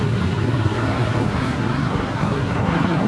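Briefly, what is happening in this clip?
A motor vehicle going past.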